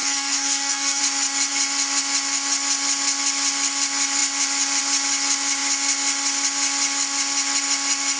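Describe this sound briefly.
A Dremel-type rotary tool spins a belt-driven tool post grinder at high speed while a 7x mini lathe turns its chuck. The grinding point works on the chuck jaws, giving a steady high whine and hiss with a fast, even flutter.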